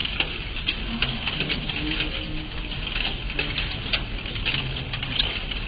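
Dense, irregular pattering and clicking over a steady hiss.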